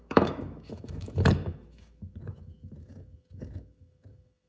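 A series of knocks: two sharper ones in the first second and a half, then a string of lighter taps that fade out.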